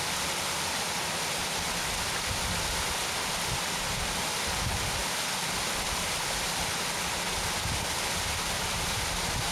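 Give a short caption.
Small waterfall cascading over rock ledges into a stream pool: a steady, unbroken rush of falling and splashing water.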